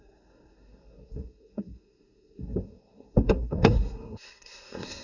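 Clicks, knocks and soft thumps from hands working controls and trim inside a car's cabin, loudest about three and a half seconds in, followed by a stretch of even hiss.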